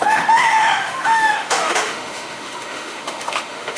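A rooster crowing once, one call of about a second and a half that starts just after the beginning and falls slightly in pitch at the end. A short rough noise follows right after the crow.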